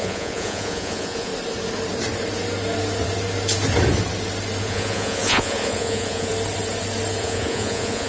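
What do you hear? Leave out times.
Automatic CNC lathe running.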